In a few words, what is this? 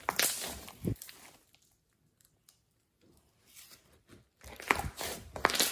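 slime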